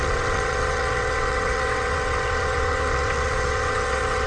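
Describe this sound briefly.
Motor and propeller of a model DHC-2 Beaver floatplane whining as it taxis on the water.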